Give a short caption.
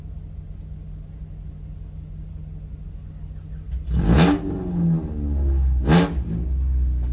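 Stock 2019 Mazda Miata MX-5's four-cylinder engine idling with a steady low hum.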